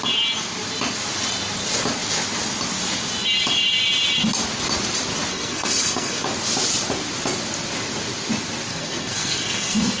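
Butcher's cleaver chopping beef on a wooden log block: irregular knocks, about one or two a second. A high-pitched tone comes and goes over it, loudest about three and a half seconds in and again near the end.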